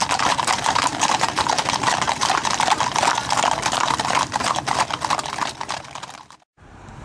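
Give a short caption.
Hooves of several ridden horses clip-clopping on a hard surface in a rapid, overlapping patter.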